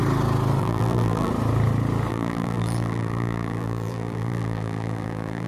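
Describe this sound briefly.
An engine running steadily with a low drone.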